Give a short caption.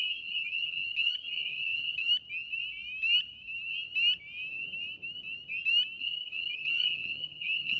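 Dense chorus of spring peepers: many overlapping short, high, rising peeps from calling males, unbroken, with a faint low rumble underneath.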